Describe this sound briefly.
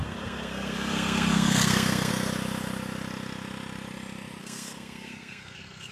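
A motor vehicle's engine passing by.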